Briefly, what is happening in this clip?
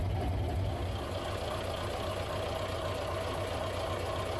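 Heavy truck engine of a hot-rodded 1967 Scania Vabis LS 76 idling.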